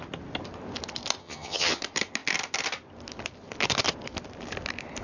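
Adhesive tape pulled off a roll and torn in short, irregular rips, with wrapping paper crinkling; the loudest rips come about two and four seconds in.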